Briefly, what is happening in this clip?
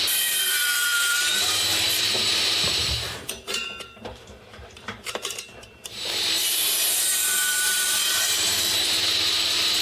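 A table saw runs and cuts through laminated birch plywood in two long spells.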